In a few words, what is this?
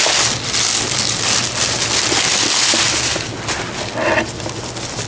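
plastic bag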